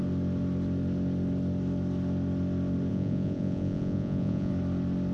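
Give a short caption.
A small motor driving a kayak runs steadily at speed, a constant engine drone with no change in pitch or level.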